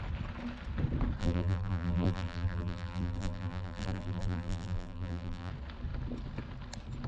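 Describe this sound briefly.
Mountain bike rolling over a gravel dirt road: tyres crunching over stones, with frequent small clicks and rattles from the bike and wind buffeting the microphone.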